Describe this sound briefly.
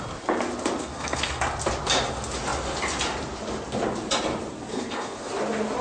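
Scraping, rustling and knocking of rope, gear, boots and clothing against rock during an abseil down a narrow shaft.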